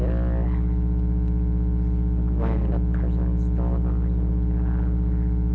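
Loud, steady electrical hum with many evenly spaced overtones, picked up by a webcam's microphone.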